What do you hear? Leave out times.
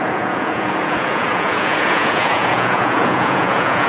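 Road traffic passing on a busy road, mixed with wind rushing over the microphone.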